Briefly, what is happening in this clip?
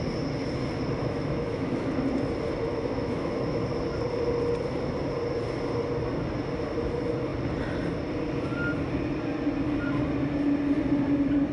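Seoul Metro 4000-series subway train running on track, heard from inside: a steady rumble and rail noise.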